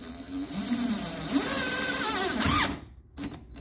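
Cordless drill driving a self-tapping screw through vinyl-covered trim into the car body. The motor whine wavers and grows louder under load for about three seconds, then stops abruptly, with a short burst from the drill near the end.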